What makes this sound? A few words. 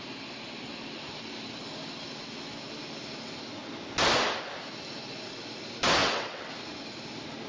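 pistol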